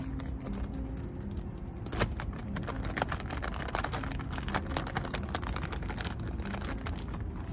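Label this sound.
plastic pouch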